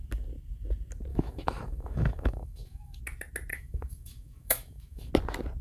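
Handling noise from a phone being moved while filming: a low rumble with scattered clicks and taps.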